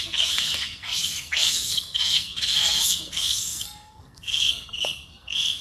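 Baby macaque giving repeated high-pitched squealing cries, about two or three a second, with a brief lull a little past the middle.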